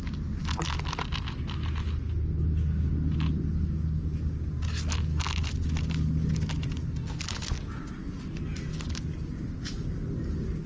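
A cat biting and clawing at a fluffy cat-teaser toy: scattered soft crunching and scraping clicks, with a sharp click about half a second in and more around four and a half to five and a half and seven and a half seconds in. A low steady hum runs underneath.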